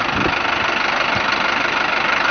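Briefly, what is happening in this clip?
Mahindra Arjun Novo 605 DI-i tractor's diesel engine running steadily.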